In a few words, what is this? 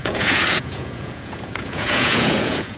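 side-by-side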